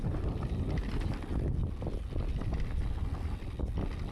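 Orbea Rise electric mountain bike riding down a rocky, loose-gravel singletrack: a steady low rumble with many small knocks and rattles as the tyres and bike go over the stones.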